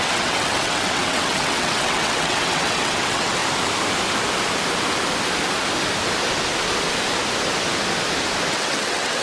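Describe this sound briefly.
Waterfall with rushing water: a loud, steady, even noise that does not change.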